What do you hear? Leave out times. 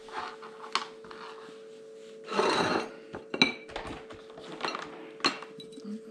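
Hands handling wire and metal hand tools on a tabletop: scattered light clicks and knocks.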